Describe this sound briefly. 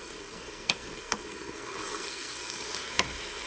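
Diced onion, ginger and garlic sizzling in hot oil in the stainless steel inner pot of an Instant Pot on its sauté setting, stirred and scraped with a wooden spoon.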